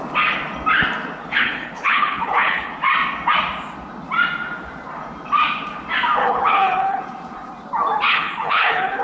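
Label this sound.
dog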